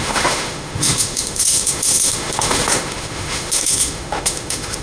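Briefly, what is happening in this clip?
Hands handling small plastic action-figure parts and packaging.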